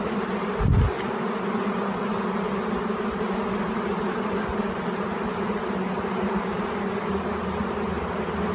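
A honeybee swarm buzzing steadily, the continuous hum of many bees in the air around a box. The swarm is still unsettled and has not yet calmed down into the box. A single low thump comes about half a second in.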